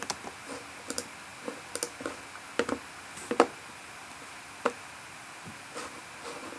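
Scattered sharp clicks from a computer mouse and keyboard, about a dozen, some in quick pairs.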